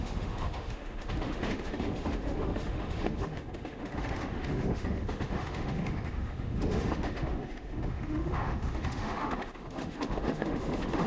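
Mountain bike clattering and rattling as it rides down a rough, sandy dirt trail: a dense run of knocks and clicks from the bike over a steady rush of tyre and ground noise.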